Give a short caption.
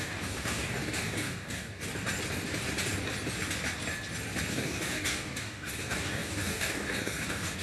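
Container freight train's wagons rolling past close by: a steady, loud rolling noise with a rhythmic clickety-clack of wheels over the rails.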